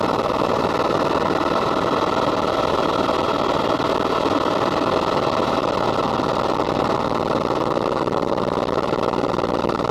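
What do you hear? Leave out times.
Helicopter in cruising flight heard from inside the cabin: the steady, unbroken noise of the rotor and turbine engine, with a few steady whining tones running through it.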